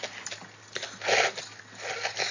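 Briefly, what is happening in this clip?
A person eating close to the microphone: chewing and biting food, in irregular bursts.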